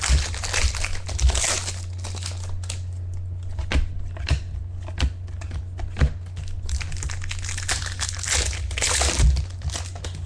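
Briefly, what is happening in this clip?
Thick chrome trading cards being slid off a stack and flipped one by one, making irregular crisp clicks and rustling, heavier in two spells, over a steady low hum.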